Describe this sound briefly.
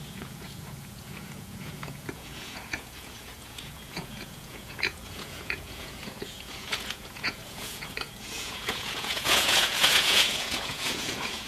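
A person chewing a Wendy's Baconator bacon cheeseburger close to the microphone: a string of short wet mouth clicks and smacks.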